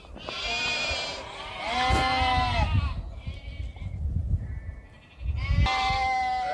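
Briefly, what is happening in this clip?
A flock of sheep and goats bleating, many overlapping quavering calls one after another.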